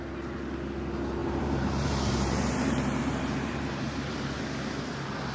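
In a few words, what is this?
traffic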